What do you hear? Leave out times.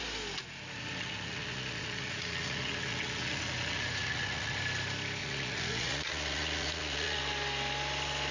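Toro Greensmaster 3250-D ride-on greens mower's diesel engine running steadily.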